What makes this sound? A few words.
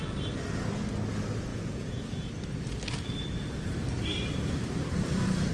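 road traffic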